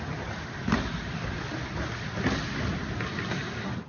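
Skateboard wheels rolling over a wooden skatepark surface, a steady rumble with two sharp knocks, about a second in and again past the middle.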